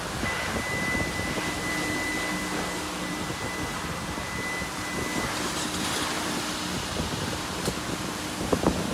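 Steady rushing ambience of a self-service car wash bay with a low machine hum, and a faint high whine for the first five seconds or so. A couple of short clicks come near the end.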